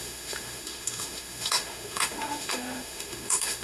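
Mouth sounds of someone chewing a stick of stale baseball-card-pack gum: a few scattered sharp clicks and smacks, with a brief low hum in the middle.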